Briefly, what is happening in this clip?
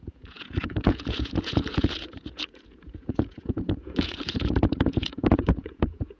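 Close handling noise on a rifle-mounted camera: a run of knocks and scrapes, with two spells of louder rustling as the gun is moved.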